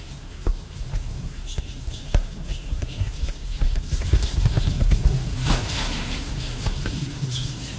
Shower recorded behind the door